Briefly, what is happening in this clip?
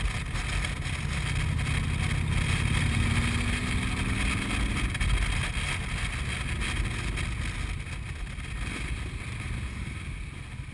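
Harley-Davidson Street Glide Special V-twin engine running under way, with wind noise over the helmet-mounted microphone.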